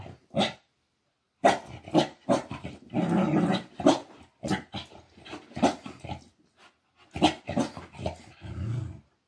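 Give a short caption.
Corgi growling and barking in short, excited bursts at a toy.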